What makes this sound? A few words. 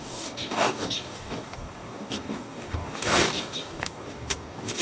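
masking tape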